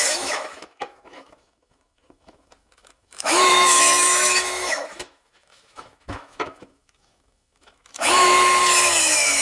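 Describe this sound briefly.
Festool HKC 55 cordless track saw cutting an oak stair tread along its guide rail at a slight 1-degree bevel.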